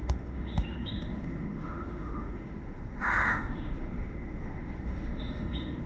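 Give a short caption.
Birds calling in the background.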